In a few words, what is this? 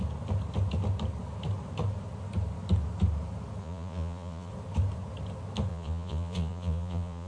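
keyboard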